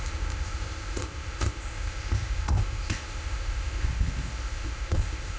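A few sharp, separate computer mouse and keyboard clicks, the loudest about two and a half seconds in, as a text box is clicked into and a dollar sign is typed. A steady low hum runs underneath.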